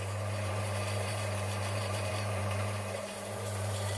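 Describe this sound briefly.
Small metal-cutting band saw running with a steady low motor hum, its blade cutting through brass bar stock with a rasping hiss.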